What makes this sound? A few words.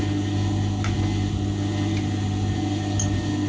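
sewing machine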